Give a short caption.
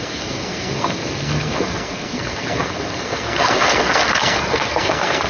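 Small lake waves lapping and splashing against shoreline rocks.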